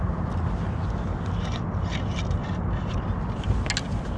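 Light scrapes and clicks of fishing gear being handled on a plastic kayak, over a steady low rumble.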